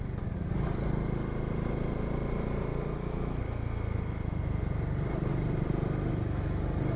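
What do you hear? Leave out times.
Bajaj Dominar 400 single-cylinder engine running under way.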